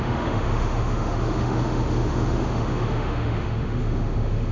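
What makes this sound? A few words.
engine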